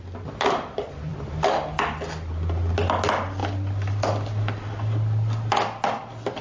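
An advent calendar's day compartment being opened by hand: a string of sharp clicks and taps, about eight of them, with handling rustle over a low hum.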